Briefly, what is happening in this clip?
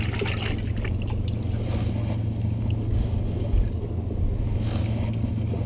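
Knife cutting a fresh bunker into bait chunks on a wooden cutting board: repeated short scrapes and taps of the blade on the board.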